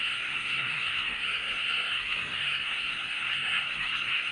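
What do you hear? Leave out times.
A steady, even hiss that does not change, strongest in the upper-middle range.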